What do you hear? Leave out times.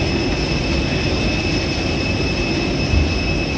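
Steady low rumble with a constant high whine from a parked jet airliner, heard from the jet bridge beside it.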